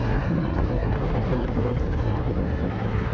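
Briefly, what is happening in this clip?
Steady wind buffeting a neck-mounted GoPro's microphone while riding a Wolf King GT Pro electric scooter at road speed.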